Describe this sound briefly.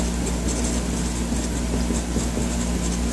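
Fine-point Sharpie marker writing on paper, faint strokes over a low steady hum.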